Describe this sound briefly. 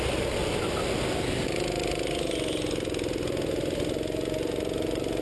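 Go-kart petrol engine running hard. Its pitch repeatedly climbs and drops as the throttle is opened and eased around the track.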